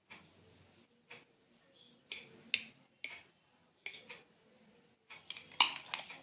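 Steel spoon clinking and scraping against glass cups as frothy coffee mixture is spooned onto the milk: a run of light, separate taps, with the loudest cluster about five and a half seconds in.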